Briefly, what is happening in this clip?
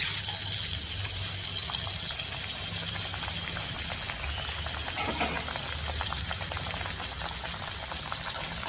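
Anarasa dough disc dropped into hot ghee in a metal kadhai.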